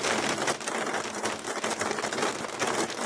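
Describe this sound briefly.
Hail and heavy rain pelting terracotta roof tiles, a steady dense clatter of countless small impacts.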